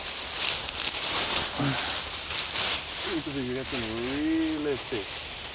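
Leafy climbing vines rustling and tearing as they are pulled by hand out of dense bushes, in irregular crackly bursts. A faint voice is heard briefly in the middle.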